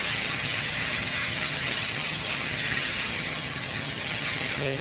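Two whole red snappers frying in hot oil in a nonstick pan, giving a steady sizzle throughout.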